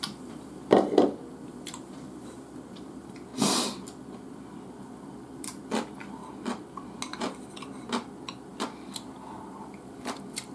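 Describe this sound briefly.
Chopsticks clicking and scraping against a lacquered bowl during eating, in scattered irregular taps, with a few short chewing and mouth sounds in between.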